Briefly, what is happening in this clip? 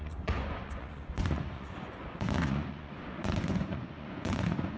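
Aerial firework shells bursting in the sky with a series of sharp bangs.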